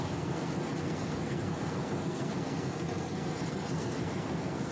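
Diesel locomotive engine idling steadily at close range.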